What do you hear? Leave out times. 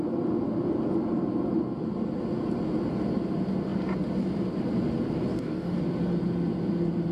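Jet airliner's engines running at taxi power as the plane rolls along the taxiway, heard from inside the passenger cabin: a steady drone with a constant low hum.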